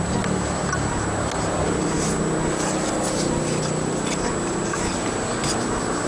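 A few light, sharp clicks, the loudest about a second in, from an antique sewing machine's metal parts and the fabric held against it being handled, over a low steady hiss.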